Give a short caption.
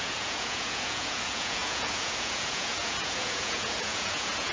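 Steady rushing of falling water: an even, unbroken hiss that holds the same level throughout.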